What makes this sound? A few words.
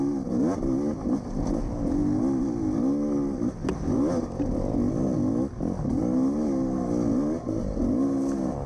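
dirt bike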